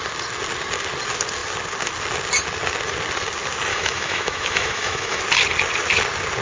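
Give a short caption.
Wooden matches struck against a matchbox's striking strip.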